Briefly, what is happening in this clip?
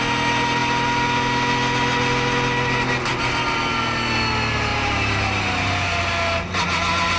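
Porsche 991.2 GT3 Cup car's 4.0-litre flat-six, heard from inside the cockpit, running steadily at moderate revs in third gear.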